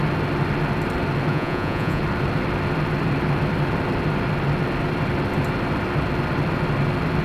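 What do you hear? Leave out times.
Steady background hum and hiss with a few thin steady tones, with a few faint clicks now and then.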